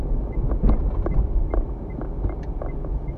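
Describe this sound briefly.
Engine and road rumble inside a moving car's cabin.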